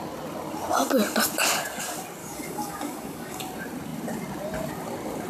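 A young child's brief falling vocal sound, with a few sharp knocks from a phone being handled, about half a second in. Faint steady background hiss runs under it.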